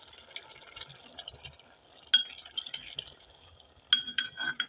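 Long-handled steel ladle stirring boiling mustard greens in a metal pot, clinking and ringing against the pot a few times, once about two seconds in and in a quick cluster near the end. A faint crackling simmer lies under it.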